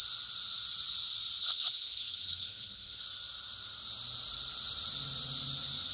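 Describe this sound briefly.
A chorus of periodical cicadas (Brood X) in the trees.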